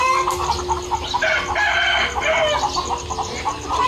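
A flock of chickens calling: hens clucking in short calls, with a rooster crowing once for about a second and a half early in the middle, and a sharp loud call near the end.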